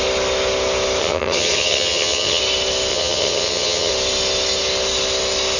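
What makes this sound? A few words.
plasma cutter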